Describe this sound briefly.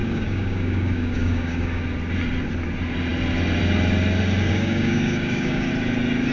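Skoda Fabia TDI rally car's turbodiesel engine under load, heard from inside the stripped, caged cabin.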